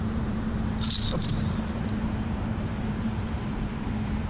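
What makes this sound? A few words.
ambient noise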